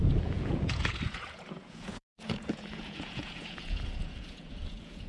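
Wind buffeting the microphone and handling noise on the boat deck, cut off by a brief dropout about two seconds in. After it, a baitcasting reel being cranked, with a soft whir and a few light clicks.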